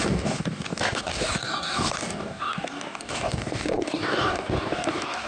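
Live football-match ambience from the stands: players and spectators calling and shouting, with scattered sharp knocks.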